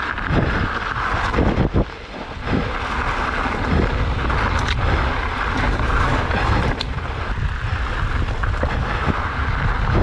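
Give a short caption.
Mountain bike riding down a dirt trail at speed: wind rushing over the microphone, steady tyre noise on the trail, and frequent short knocks and rattles as the bike goes over bumps and rocks.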